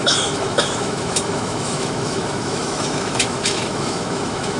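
Steady engine and cabin hum inside an Airbus A330-200 taxiing on its Rolls-Royce Trent 700 engines, with a few short sharp clicks or knocks, the two loudest in the first second.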